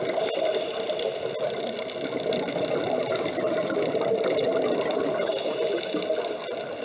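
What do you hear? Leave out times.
Muffled underwater water noise picked up by a camera on a scuba dive.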